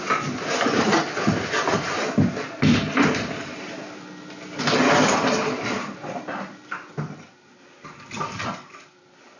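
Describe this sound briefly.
Split firewood logs knocking and clattering as they are handled and stacked into flexible plastic tub baskets.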